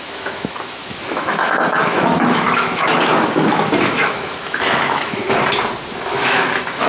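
Irregular scuffing, scraping and knocking of a person clambering over rock in a narrow mine tunnel, louder from about one and a half seconds in.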